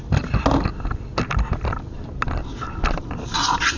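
Metal fork stirring thick cake batter in a small plastic bowl: irregular clicks and scrapes as the fork knocks and drags against the bowl's sides.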